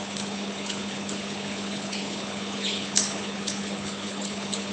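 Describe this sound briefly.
Chewing and lip-smacking of a person eating by hand.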